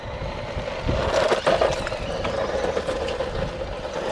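Small electric 9501E RC car driving on rough tarmac: motor whine and tyre noise, growing louder about a second in and loudest around one and a half seconds in.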